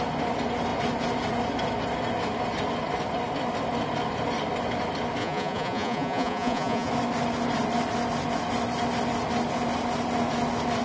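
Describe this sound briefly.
Centre lathe running under power, turning a mild steel bar, with the cutting tool feeding along it in a straight-turning cut. It gives a steady machine hum with two even tones.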